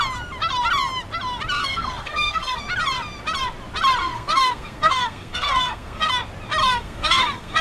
Soundscapes > Nature
BIRDSea Angry kelp gulls flying around their nests, wind and waves on Omaui Island, New Zealand
Recorded 08:37 04/01/26 Though I am placed on the rocky shore, the kelp gulls do not seem happy about my visit, since they have several nests on the central vegetation of the island. They fly above and caw, while some land on nearby rocks to keep an eye on me. Meanwhile the wind blows, resulting in moderate waves. Zoom H5 recorder, track length cut otherwise unedited.
Angry, Waves, Sea, Rocky, Field-Recording, Kelp, Laughing, Windy, Island, Morning, Zealand